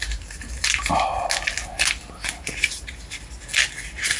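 Small packaging being handled and opened: light crackling with a few sharp clicks, the loudest about three and a half seconds in.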